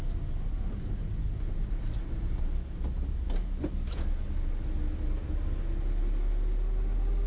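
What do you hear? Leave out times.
SANY 6x4 dump truck's diesel engine running, heard from inside the cab, with a few short sharp clicks and knocks.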